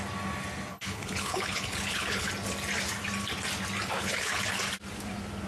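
Vintage Westinghouse wringer washing machine agitating a load of clothes: water sloshing in the tub over the steady low hum of its electric motor, a quiet-running machine.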